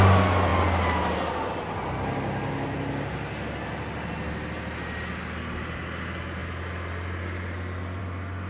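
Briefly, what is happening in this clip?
Drive-by of a Leyland National Mk1 bus with its Leyland 0.510 8.2-litre fixed-head turbodiesel.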